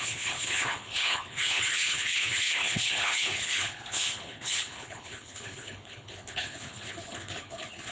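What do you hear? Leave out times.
Hands scrubbing and rubbing the surfaces of cement flower pots: a dense, rasping scrape in two long stretches.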